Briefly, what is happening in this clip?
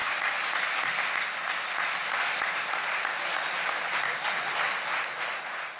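Audience applauding.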